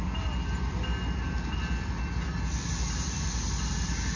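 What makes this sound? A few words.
freight train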